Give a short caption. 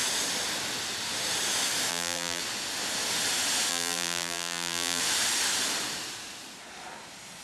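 High-pressure washer jet spraying water onto a truck trailer: a steady hiss.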